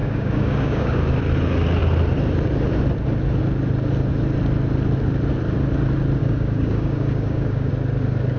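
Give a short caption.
Motorcycle riding on a rain-wet road: the engine runs with a steady drone under constant wind and road noise.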